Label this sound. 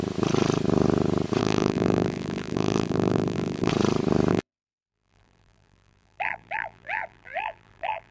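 lynx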